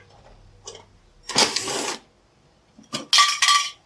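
A screwdriver loosens the screw on a mini-split outdoor unit's electrical access cover with faint ticks, then come two loud scraping, clattering bursts as the cover is worked off the unit and handled.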